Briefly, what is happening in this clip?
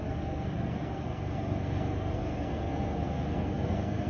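Kawasaki Mule side-by-side running steadily while driving along a gravel road: a constant engine drone with a steady whine over it, and tyre noise on the gravel.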